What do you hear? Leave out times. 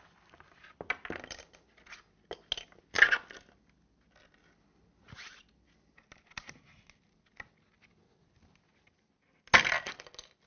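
Peel ply being torn off cured carbon fibre laminate and the stiff, cured parts being prised out of their 3D printed moulds.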